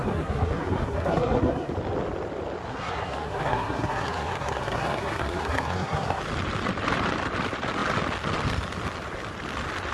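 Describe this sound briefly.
Wind rushing over a microphone held outside a moving ZAZ-965 car, mixed with its road and running noise.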